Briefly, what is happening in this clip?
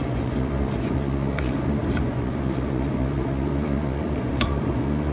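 Cotton swab scrubbing flux residue off a laptop motherboard: scattered light clicks and scrapes as the swab tip catches on the soldered components.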